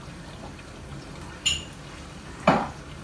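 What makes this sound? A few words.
clinks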